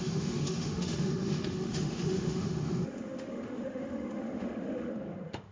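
A trigger spray bottle misting liquid onto beef short ribs on a hot pellet-grill grate: several quick hissing squirts over about three seconds. Under it runs the steady hum of the Pit Boss Tailgater pellet grill running, which goes on alone afterwards, with a brief knock near the end.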